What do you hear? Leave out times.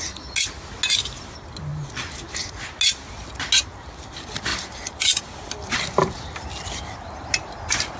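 Wood fire in a wood-fired pizza oven hissing steadily with a few faint crackles.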